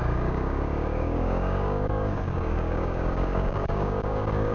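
Motorcycle engine accelerating, its pitch climbing, dropping at a gear change a little past two seconds in, then climbing again.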